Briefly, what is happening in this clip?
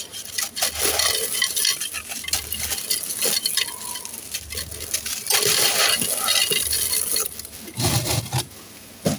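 Dry, gritty sand-cement crushed and crumbled by hand over a pot: dense crunching and crackling of breaking grains and chunks. It comes in loud spells with a couple of quieter gaps.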